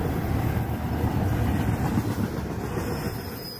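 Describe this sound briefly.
Double-stack intermodal container well cars rolling past: steel wheels on rail making a continuous rumble and clatter, with faint high squealing tones at times.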